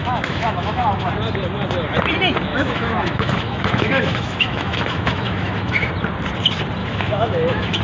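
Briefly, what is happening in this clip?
A basketball bouncing on a hard outdoor court: scattered sharp thuds at irregular intervals, several in quick succession at times, with players' voices calling in the background.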